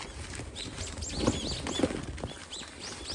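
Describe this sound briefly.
Footsteps on a dirt path, an uneven patter of soft steps, with small birds chirping in the trees.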